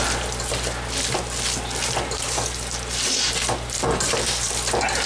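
A spoon mixing shredded chicken and mayonnaise in a stainless steel bowl: soft wet squishing, with a few brief scrapes of the spoon against the metal about three and four seconds in.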